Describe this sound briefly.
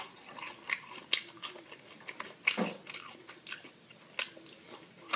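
A person chewing food, with irregular crisp crunches and wet mouth clicks.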